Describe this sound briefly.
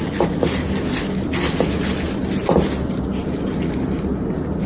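Dry panko breadcrumbs crunching and rustling under plastic-gloved fingers as they are pressed onto a shrimp in a glass dish.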